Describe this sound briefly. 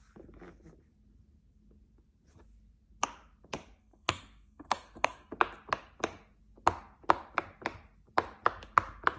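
A pop-it fidget spinner spun by hand.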